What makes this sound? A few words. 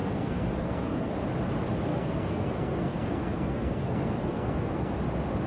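river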